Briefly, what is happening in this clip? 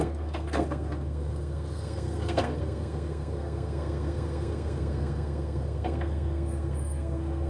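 Hitachi hydraulic crawler excavator's diesel engine running steadily as it digs into a hillside. About a dozen short, sharp clanks and knocks are scattered through it as the bucket and boom work the soil.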